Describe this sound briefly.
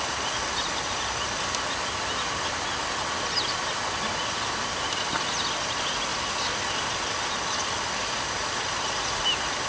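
Outdoor ambience.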